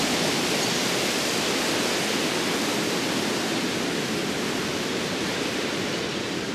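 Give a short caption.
Waterfall's falling water rushing in a steady, even roar, with no letup.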